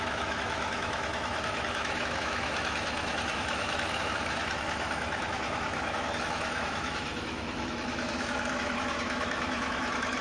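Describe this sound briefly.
Engines of a river passenger launch running steadily under way: a loud, even drone with a steady hum.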